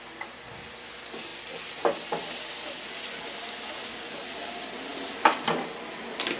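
Chopped onion sizzling in hot oil in a nonstick frying pan, with a wooden spatula stirring it and knocking against the pan several times, loudest about one and a half seconds in and again about five seconds in.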